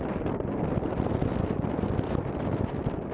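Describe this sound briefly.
Wind blowing over the microphone: a steady, dense rumble of noise, heaviest in the low end.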